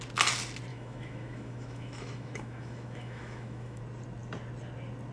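A crisp bite into a toasted Uncrustable sandwich about half a second in, followed by quiet chewing over a steady low hum.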